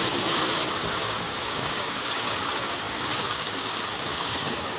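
Steady rushing of sea surf washing over shoreline rocks.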